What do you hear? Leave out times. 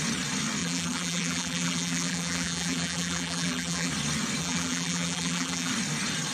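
Silicon carbide sharpening stone being slid back and forth on a glass plate over wet, coarse loose grit (about 40 to 50 grit): a loud, continuous gritty grinding of lapping the stone flat.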